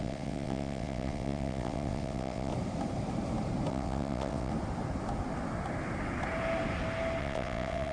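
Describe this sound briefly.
Ocean surf breaking and washing up a sand beach: a steady low rush.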